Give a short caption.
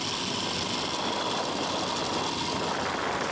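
E-flite 380 brushless outrunner and propeller of a GWS Slow Stick model plane running loudly as the plane skims and rolls along pavement, mixed with wind and rolling noise.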